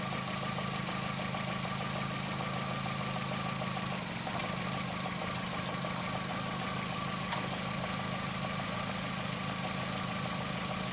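2004 VW Jetta's 2.0-litre four-cylinder engine idling steadily with its number 3 cylinder misfiring, the plug wire giving no spark. The engine stops near the end and its sound fades away.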